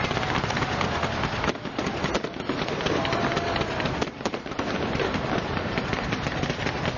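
Fireworks crackling and popping in a dense, continuous stream, easing briefly about four seconds in.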